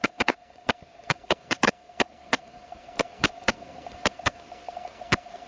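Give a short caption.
Aircraft intercom audio.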